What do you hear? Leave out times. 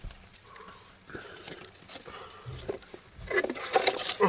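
Cardboard pieces of a homemade toy drum set knocking and rustling as they are lifted into a wooden box, a few light knocks.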